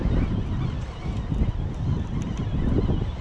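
Wind buffeting the microphone: a steady, low, gusty rumble with no clear pitch.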